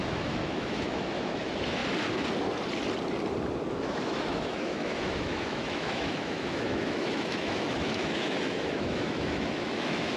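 Gulf of Mexico surf breaking and washing up a sandy beach, the rush of water swelling and fading every few seconds.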